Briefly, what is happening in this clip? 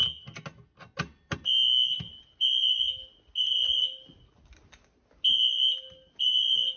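Siemens ZNS fire alarm horn strobes sounding the temporal-three evacuation pattern: three short high beeps, a pause, and again, repeating steadily.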